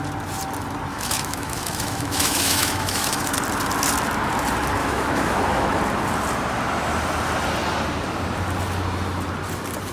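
A car passing on the street, swelling over a few seconds and fading away, with the walker's footsteps on a concrete footpath underneath.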